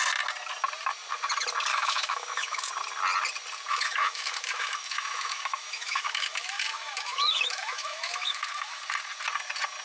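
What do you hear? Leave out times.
Sped-up sound of wardrobe assembly work: a dense run of rapid clicks, knocks and clatter from panels, drawers and metal hardware being fitted, with occasional high squeaky chirps.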